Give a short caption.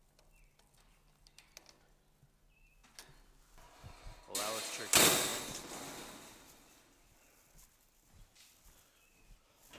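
Clicks, knocks and rattles of a lock and a metal mesh dock gate being worked open by hand.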